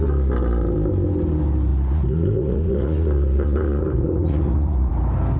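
Car engine revving hard, its pitch climbing near the start and again about two seconds in.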